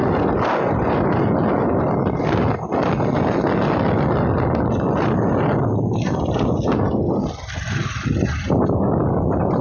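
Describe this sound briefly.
Steady rush of wind over the microphone, with road noise, from a motorcycle riding along a road.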